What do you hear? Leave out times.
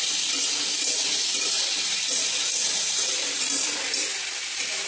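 Raw chicken pieces sizzling in hot oil with fried onion in an aluminium kadhai, a flat spatula stirring and scraping them around the pan. The sizzle is a steady hiss under repeated short scrapes.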